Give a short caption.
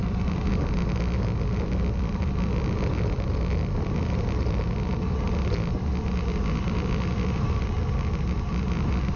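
Steady, loud wind noise on the microphone of a camera moving at speed, mostly a low rumble with an even rush above it.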